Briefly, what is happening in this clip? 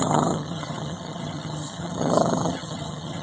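Domestic cat snoring in its sleep.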